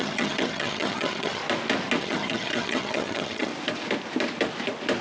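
Wooden paddles knocking and scraping against a large metal pan while tossing a heap of small fried oranda snack balls. It makes a fast, even clatter of about five strokes a second.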